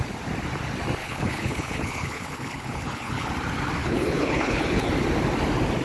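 Road traffic in a slow-moving jam: a steady rumble of car and truck engines, growing louder about three and a half seconds in.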